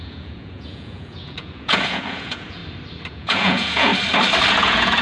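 Suzuki Super Carry engine, fitted with a new water pump, being started. A short burst of cranking about two seconds in, then the starter cranks again a second and a half later and the engine catches and settles into steady running.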